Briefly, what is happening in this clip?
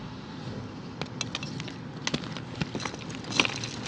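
Red-dyed reformed gym chalk blocks crushed and crumbled by hand: irregular dry crunching and crackling, with sharper snaps now and then as pieces break apart.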